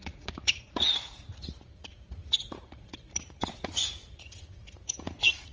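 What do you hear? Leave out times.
Tennis rally on an outdoor hard court: sharp knocks of the ball off the rackets and the court, with shoe scuffs and squeaks.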